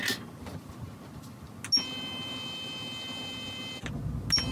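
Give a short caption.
A couple of faint clicks.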